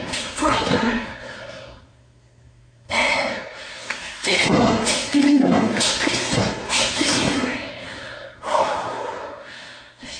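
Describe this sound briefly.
A woman breathing hard in quick, forceful exhalations during fast V-mountain climbers.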